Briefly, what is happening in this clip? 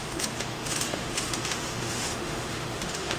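Fan-folded pattern tissue paper being pressed and shaped by hand into a round flower: faint, irregular crinkles and small paper clicks.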